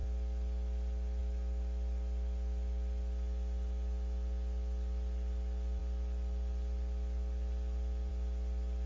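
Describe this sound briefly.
Steady electrical mains hum with a ladder of buzzy overtones and a faint hiss of static, unchanging throughout, on a nest camera's audio feed.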